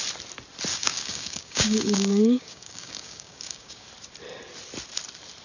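Footsteps crunching and rustling through dry leaf litter, twigs and low brush, heard as several short crackles, with a brief spoken phrase about one and a half seconds in.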